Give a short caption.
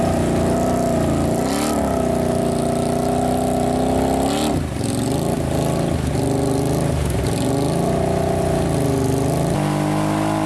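ATV engines revving hard as stuck quads churn through deep mud, the throttle opened and released over and over so the pitch rises and falls again and again.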